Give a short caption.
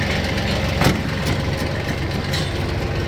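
Kubota compact tractor's diesel engine idling steadily.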